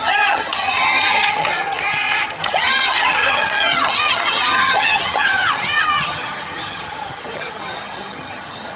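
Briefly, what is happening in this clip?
Distant, high-pitched voices shouting and calling out, several overlapping.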